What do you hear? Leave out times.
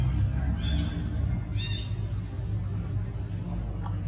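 Short high-pitched animal calls, three of them.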